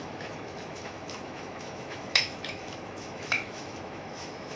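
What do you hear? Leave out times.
A metal spoon clinking and scraping against a glass bowl while eating. It gives a scattering of short, sharp clinks.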